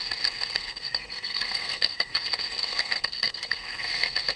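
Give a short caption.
Cyclic servos of a 450-size flybarless RC helicopter buzzing and whining as they drive the swashplate in the gyro's corrective movement, with rapid ticking and a wavering level.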